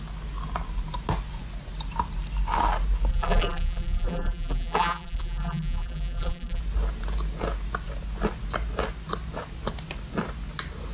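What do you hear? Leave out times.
A mouthful of chalk chewed close to the microphone: irregular crisp crunches.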